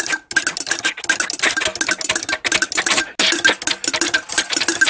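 Disney rain-effect machine turned slowly by hand: dried peas tumbling over rows of finishing nails, making a dense, irregular patter of clicks.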